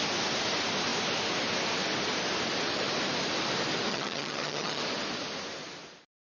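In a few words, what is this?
waterfall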